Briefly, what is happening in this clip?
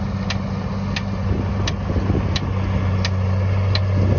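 Komatsu D53P bulldozer's diesel engine running steadily at a low hum, with frequent sharp clicks and clanks throughout.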